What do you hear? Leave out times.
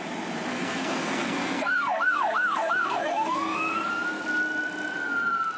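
Pierce fire engine's siren as the engine pulls away.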